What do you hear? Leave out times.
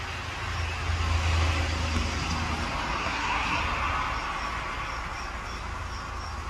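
Outdoor ambience.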